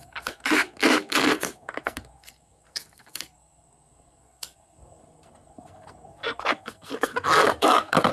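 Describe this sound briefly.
Hands rubbing and squeezing a liquid-filled rubber balloon, the rubber squeaking and scraping in short strokes.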